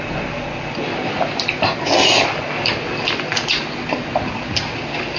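Eating a bite of braised pork skin, then a brief noisy rustle about one and a half seconds in and scattered light clicks over a steady low hum.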